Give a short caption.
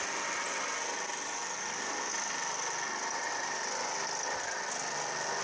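Homemade well-drilling rig running steadily: an electric motor driving a gearbox that turns the drill pipe, a constant mechanical drone with a steady whine.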